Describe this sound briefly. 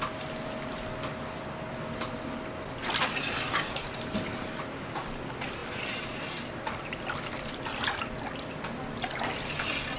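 Water sloshing and splashing in a large stainless steel basin as shredded agar jelly is stirred through it, with small wet clicks and drips. A faint steady hum sounds underneath.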